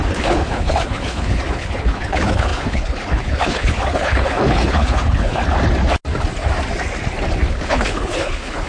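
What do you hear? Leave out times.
Wind buffeting the microphone and water splashing and slapping against the hull and outrigger floats of a Hobie Tandem Island sailing kayak moving through choppy sea.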